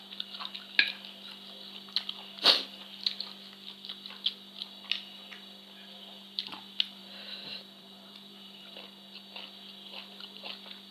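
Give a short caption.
Close chewing and mouth sounds of a person eating spicy papaya salad with raw long beans, with scattered small clicks and clinks.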